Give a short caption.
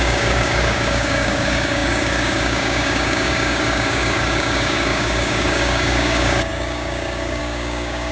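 Small two-stroke generator engine running; in the first stretch it is the failing StormCat 60338, smoking and with an uneven, pulsing beat.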